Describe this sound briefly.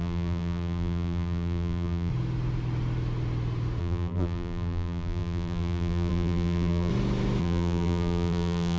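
Supercharged 5.4-litre V8 of a 1999 Mustang GT, heard from inside the cabin.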